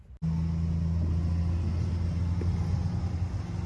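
Backhoe loader's diesel engine running at a steady idle, a loud low hum that cuts in abruptly about half a second in.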